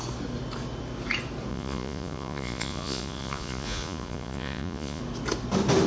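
Eating at the table: a metal spoon clicking and scraping against a stainless rice bowl and a soup bowl as rice is spooned into pork soup, with mouth sounds of eating. A louder burst of noise comes near the end.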